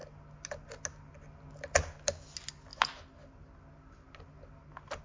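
Scattered sharp clicks and taps of a small metal pin and hand tool against the plastic heel mount of an Apex RK3 dive fin as the pin is pushed back through; the loudest click comes about one and a half seconds in.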